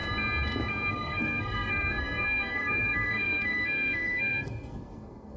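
Level crossing warning alarm sounding a two-tone warble, switching between two pitches about twice a second. It cuts off about four and a half seconds in. The alarm is labelled faulty.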